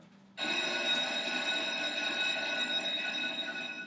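An electric bell or alarm ringing loudly and steadily, starting about half a second in.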